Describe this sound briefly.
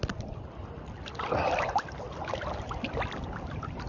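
Sea water splashing and sloshing around a camera held at the surface by a swimmer.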